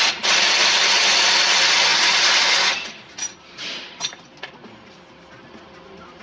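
A power tool runs in one burst of about three seconds at a truck's front wheel hub, with a brief break just after it starts. A few light metal clinks follow.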